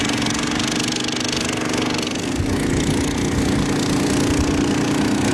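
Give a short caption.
Snowmobile engine running at a steady pitch as it tows passenger sleds across the ice, with a steady hiss above it.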